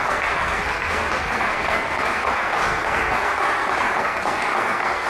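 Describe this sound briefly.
The final chord of a bassoon ensemble dies away in the hall's reverberation.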